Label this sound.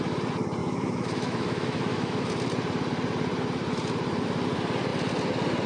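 motorcade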